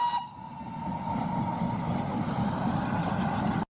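Steam locomotive whistle: a long blast, loud for the first half second, then held on as a fainter single tone over a steady low rumble. The sound cuts off suddenly near the end.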